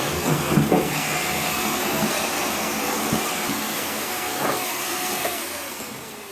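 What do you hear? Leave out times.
Vacuum cleaner with a corrugated hose sucking drill dust out of a freshly drilled anchor hole in a masonry wall. It runs steadily.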